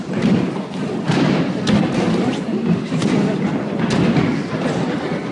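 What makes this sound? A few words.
gymnastics vaulting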